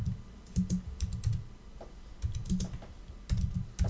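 Typing on a computer keyboard: a short run of irregularly spaced keystrokes.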